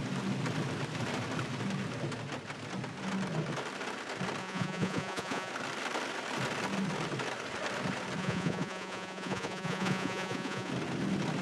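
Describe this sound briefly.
Steady rain hiss mixed with the hiss of car tyres on a wet road, over a low, even rumble.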